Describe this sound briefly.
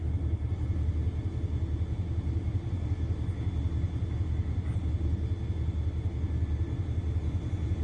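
Diesel train idling at the platform: a steady, unbroken low engine rumble.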